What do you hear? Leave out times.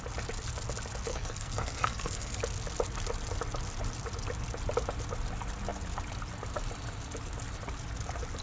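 Water pouring and trickling steadily into a small pond, with many small drips and plops, over a low steady hum.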